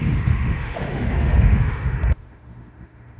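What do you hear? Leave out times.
Wind buffeting a handheld microphone outdoors.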